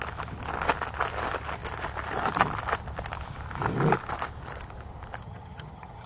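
Irregular crackling and crunching, densest between about a half and two and a half seconds in, with a brief low-pitched sound about three and a half seconds in.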